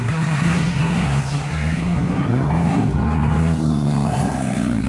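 Dirt bike engine revving hard as it passes. Its pitch drops and climbs again several times as the rider works the throttle and gears.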